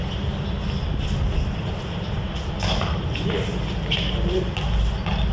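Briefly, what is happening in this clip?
A basketball bouncing on a concrete court.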